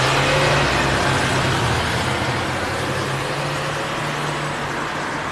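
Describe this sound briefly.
Cars driving along a street.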